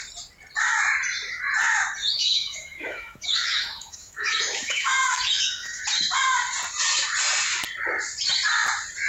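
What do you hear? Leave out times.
Birds calling over and over, short calls close together and overlapping.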